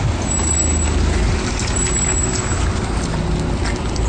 Soundscapes > Urban
Bus arriving 3 7
Where: Tampere Keskusta What: Sound of bus arriving at a bus stop Where: At a bus stop in the morning in a calm weather Method: Iphone 15 pro max voice recorder Purpose: Binary classification of sounds in an audio clip